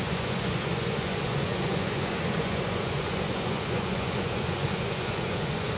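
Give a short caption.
Steady low drone of an inland motor tanker's diesel engine under way, mixed with the wash of water along its hull.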